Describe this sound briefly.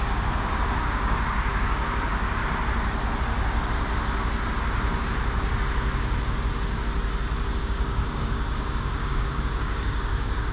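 Highway traffic.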